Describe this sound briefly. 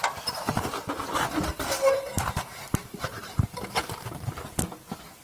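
Handling noises at a workbench: irregular scraping and rustling.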